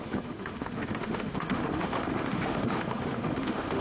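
Wheels of a camera rig and a bicycle rolling over a gritty dirt track while crew push the rig on foot: a dense, irregular crackle of grit and footsteps that grows louder over the first couple of seconds, then holds.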